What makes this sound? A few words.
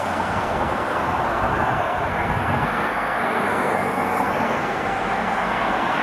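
road traffic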